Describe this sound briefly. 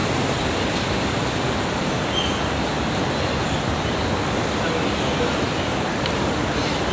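Steady, even rushing background noise.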